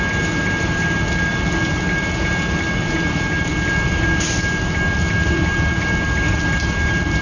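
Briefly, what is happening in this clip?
Approaching GE C40-8W (Dash 8-40CW) diesel locomotive, its 16-cylinder engine a steady low rumble.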